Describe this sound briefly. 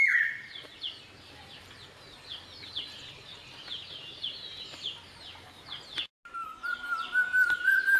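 Common hawk-cuckoo calling.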